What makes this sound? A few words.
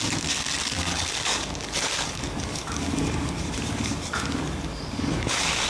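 plastic bag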